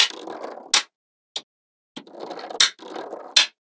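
Small magnetic balls clicking as a strip of them snaps onto a block of the same balls: four sharp clicks, with a soft rattle of balls shifting and rolling between them.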